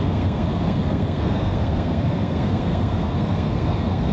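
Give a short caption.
In-cabin sound of the Bugatti Chiron Super Sport and Rimac Nevera at full throttle from a standing start to about 220 mph over a mile.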